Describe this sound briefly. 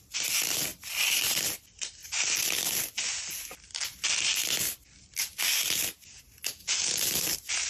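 Dry floral foam crushed and crumbled in the hands: a run of crisp, gritty crunches and crackles, one squeeze after another with short pauses between.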